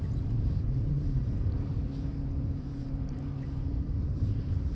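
A boat motor running steadily with a low hum, with wind buffeting the microphone.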